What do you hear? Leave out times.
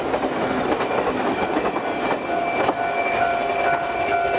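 Japanese level-crossing warning bell ringing in a rapid, even repeat.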